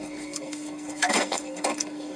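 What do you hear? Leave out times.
Scattered light metallic clicks and taps of a hand tool on the bolts of a tractor transmission housing as the strainer cover is refitted.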